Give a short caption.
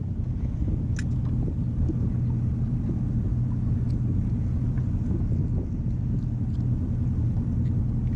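Outboard boat motor idling with a steady low hum.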